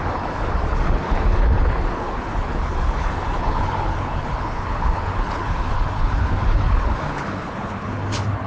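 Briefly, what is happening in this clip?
Steady city traffic rumble.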